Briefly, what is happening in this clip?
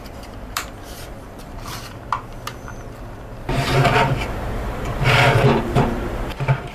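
Plastic drive trays, each holding a hard drive, sliding into the bays of a Ugreen DXP4800 Plus NAS: a rubbing scrape as a sled slides along its guides, with a few sharp clicks.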